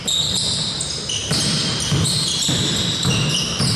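Basketball dribbled on an indoor court, the ball bouncing about twice a second, with sneakers squeaking sharply on the floor again and again.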